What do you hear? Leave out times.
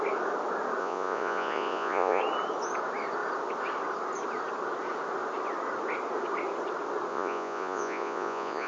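A steady buzzing hiss runs throughout, with several short, high, falling bird chirps scattered through it.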